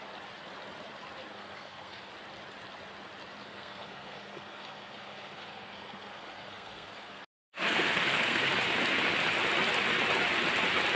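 Heavy rain falling steadily on a wet concrete rooftop, an even hiss. After a brief dropout about seven seconds in, louder, closer rain falls on puddled, muddy ground.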